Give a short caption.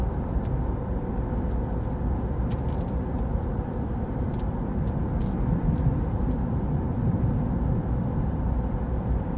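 Steady road and engine noise heard inside a moving car's cabin.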